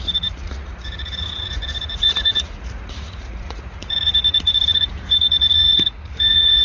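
Metal detector pinpointer beeping over a buried metal target: several bursts of rapid high-pitched beeps that run together into one steady tone near the end, the sign that the probe is right on the object.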